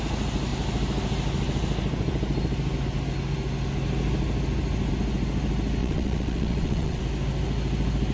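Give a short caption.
Helicopter engine and rotor drone, steady and unchanging.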